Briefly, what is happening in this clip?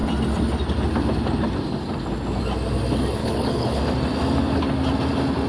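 Heavy diesel earthmoving machine working: its engine runs loud and continuous, the engine note stepping up and down several times as the revs change.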